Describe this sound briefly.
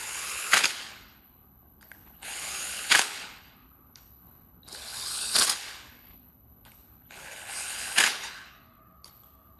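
Cordless drill running oil-pan bolts into an LT4 engine block.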